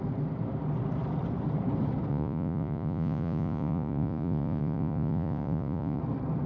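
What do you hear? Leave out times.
A 499-ton coastal sand carrier's diesel engine passing as a steady low drone.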